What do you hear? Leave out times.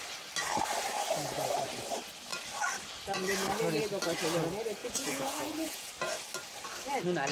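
Food sizzling as it fries in a pan and is stirred, with a utensil clicking against the pan now and then.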